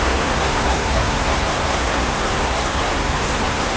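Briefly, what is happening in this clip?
Steady rain falling on grass: an even hiss, with a couple of sharper single drop hits.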